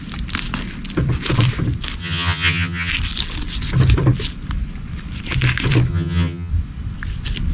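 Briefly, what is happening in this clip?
Fillet knife cutting through a bluefin tuna's skin and flesh up behind the head: a run of irregular scrapes and clicks.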